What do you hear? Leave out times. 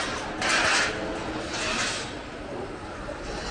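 Busy city street: indistinct voices of passing people over a steady background of traffic, with a few brief louder moments.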